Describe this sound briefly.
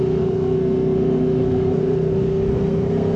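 Sport motorcycle engine running under load on a fast ride, its pitch holding steady for long stretches and dropping and climbing again several times as the throttle is rolled off and back on through the bends.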